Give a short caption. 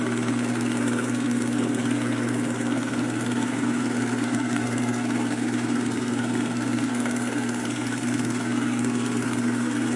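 A film projector running: a steady mechanical hum with a low drone that does not change.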